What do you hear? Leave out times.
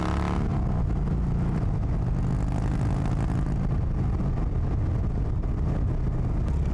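2016 Harley-Davidson FXDL Dyna Low Rider's air-cooled V-twin, fitted with Big Radius 2-into-2 exhaust pipes, running under way on the road.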